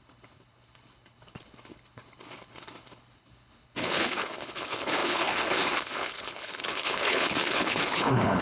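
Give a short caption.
Tough plastic mailer bag being crinkled and torn open by hand.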